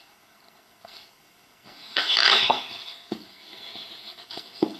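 A pencil is set down on a tabletop with a sharp click, followed by a short rustle of paper being handled and a few light knocks on the table.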